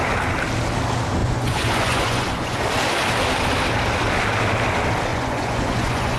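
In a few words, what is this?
waves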